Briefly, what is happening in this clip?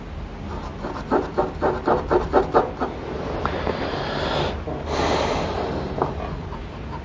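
Graphite pencil hatching on drawing paper.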